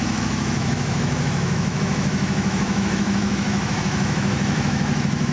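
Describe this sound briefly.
Aprilia RST1000 Futura's 60° V-twin idling steadily through a pair of BEF slip-on exhaust cans, the sound reflecting in a closed garage.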